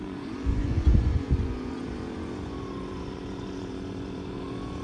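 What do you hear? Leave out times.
A small engine runs steadily in the background.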